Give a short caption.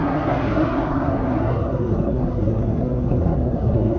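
Molecula FPV M7 long-range FPV quadcopter's motors and two-bladed propellers humming steadily in fast flight.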